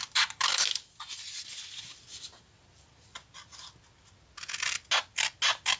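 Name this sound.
scissors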